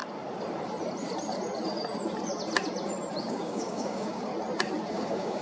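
Small birds chirping and singing in quick high notes over a steady outdoor background hiss, with two sharp clicks about two seconds apart near the middle.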